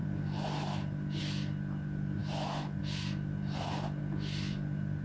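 Black felt-tip pen drawing quick long strokes on paper: about seven faint, short scratches, over a steady low hum.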